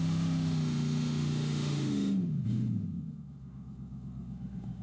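Dodge Ram 1500 pickup's engine held at steady high revs, then the revs fall away about two seconds in as the throttle is lifted, leaving a low, uneven rumble as the truck rolls on.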